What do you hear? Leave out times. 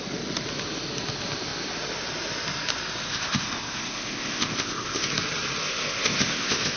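An N-gauge model train, a six-car Microace Meitetsu KiHa 8000 series set, running past on TOMIX track: a whirring, hissing running noise with frequent small clicks of the wheels over the rail joints.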